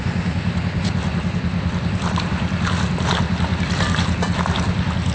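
Shredded banana flower florets rustling and crackling as a hand tosses them in an aluminium bowl, starting a little over two seconds in, over a steady low rumble.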